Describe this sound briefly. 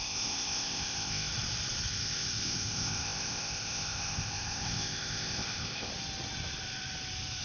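Zip line trolley running along the steel cable.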